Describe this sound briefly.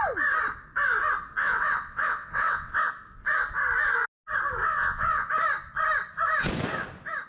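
Crows cawing without pause in a dense chorus, broken by four shotgun shots.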